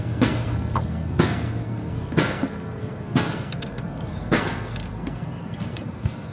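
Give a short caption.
Hands working at the plastic diesel fuel filter housing of a Maruti Suzuki Swift diesel.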